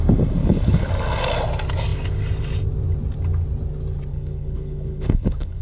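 Longboard wheels rolling fast on asphalt with wind buffeting the microphone, a steady low rumble and hum; two sharp knocks come close together about five seconds in.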